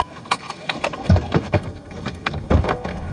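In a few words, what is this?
test tone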